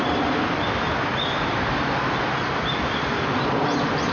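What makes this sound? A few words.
ambience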